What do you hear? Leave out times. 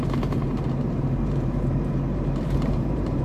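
Car driving on a paved road, heard from inside the cabin: a steady low rumble of tyres and engine.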